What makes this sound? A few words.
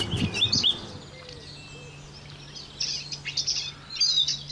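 bird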